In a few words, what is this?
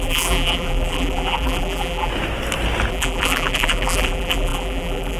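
chewing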